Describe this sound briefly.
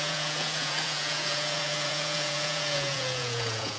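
A loud electric motor with a strong rushing hiss starts suddenly and runs steadily.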